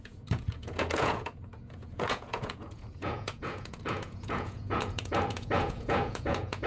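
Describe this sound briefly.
Handling noise from a plastic action figure and its clear plastic blister tray.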